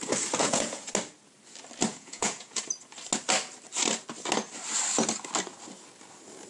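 VHS cassettes and their cardboard sleeves being handled on a wooden floor: a string of sharp clicks and knocks, with short stretches of sliding and scraping as a tape slides out of its sleeve.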